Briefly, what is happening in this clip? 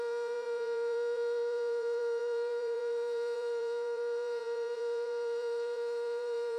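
Sentry 10V electromechanical outdoor warning siren sounding the steady Alert signal.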